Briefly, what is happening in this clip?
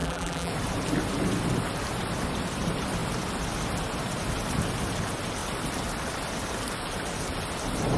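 Recording of steady heavy rain with rolling thunder.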